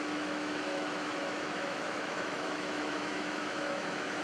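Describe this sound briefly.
Steady machine noise of a running aluminium cable-sheathing extrusion line: an even hiss with a few steady hums.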